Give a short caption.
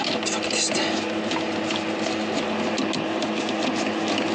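Small clicks and scrapes of a screwdriver and stranded wires working in the screw terminals of a Victron IP22 battery charger.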